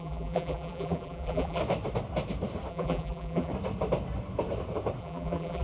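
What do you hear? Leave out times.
Indian Railways ICF passenger coach running on the track: a steady rumble with a dense, continuous clatter of wheel clicks and coach rattles.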